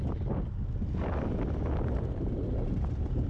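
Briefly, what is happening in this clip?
A motor vehicle running with a steady low rumble.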